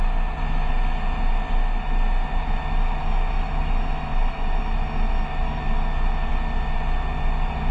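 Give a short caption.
John Deere 3420 telehandler's diesel engine running steadily at a constant speed, with a loud, even drone and a steady whine above it.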